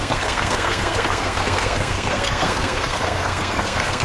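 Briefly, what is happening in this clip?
A group of lionesses wading through a shallow river: steady splashing and sloshing of water around their legs, over a low steady drone.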